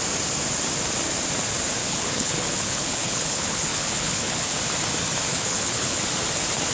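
A rain-swollen, muddy stream rushing and pouring down a small stepped cascade: a steady, even hiss of water.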